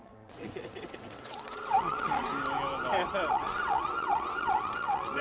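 Emergency-vehicle siren in a fast rising-and-falling yelp, about two and a half sweeps a second, coming in about one and a half seconds in.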